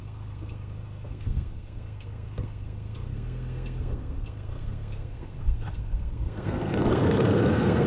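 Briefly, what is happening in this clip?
Motorcycle engine running at low speed, a steady low hum with a few low thumps from the rough dirt road.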